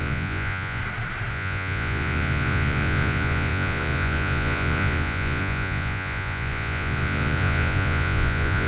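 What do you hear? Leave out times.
Wind rushing over the camera's microphone during a parachute descent under canopy.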